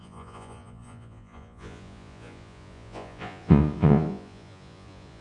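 Hot water poured from a Kenwood electric kettle into a mug over a tea bag, stopping after about two seconds. Then come two loud knocks as the kettle is set back down on the counter.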